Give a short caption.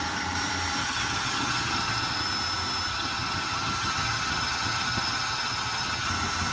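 DeWalt 18V cordless portable bandsaw running steadily as its blade cuts through steel square tubing: a continuous motor whine with several steady tones.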